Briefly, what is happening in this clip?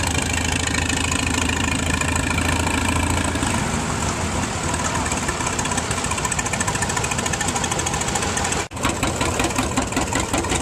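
Antique tractor engines running, in three abrupt cuts. First a Farmall engine whose pitch glides up and down.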